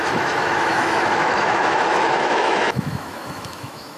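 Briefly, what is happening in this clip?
Road traffic on a wet street.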